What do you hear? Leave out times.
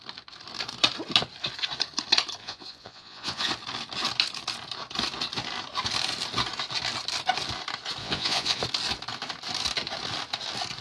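Cardboard box and clear plastic packaging being opened and handled.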